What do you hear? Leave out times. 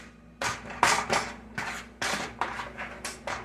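A kitchen utensil scraping and scooping rice-and-meat filling against a dish as bell peppers are stuffed.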